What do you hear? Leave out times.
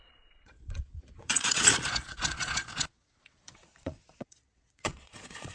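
A string of short, sharply cut handling sounds: scraping, knocks and rustles, among them a steel shovel scraping through dirt beside a heap of charcoal.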